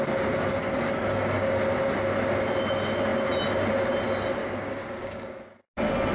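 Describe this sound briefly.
Interior sound of a London Underground Jubilee line 1996-stock train: steady running noise with high, wavering wheel squeal.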